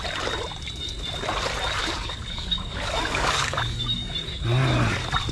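Water trickling and splashing off a wet mesh fish trap as it is handled over swamp water, in several short bursts. A thin steady high tone runs underneath.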